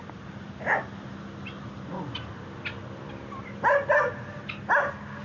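A dog barking in short, separate barks, about five of them at uneven intervals, with a cluster of three in the last two seconds.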